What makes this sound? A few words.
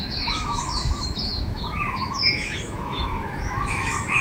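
rooster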